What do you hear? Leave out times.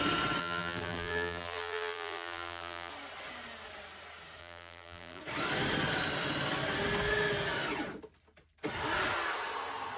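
Power drill boring into a wooden wall stud.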